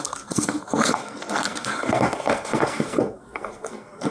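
Cardboard box and packaging rustling and scraping as an LED driver and its coiled power cord are lifted out by hand, with irregular light clicks and knocks.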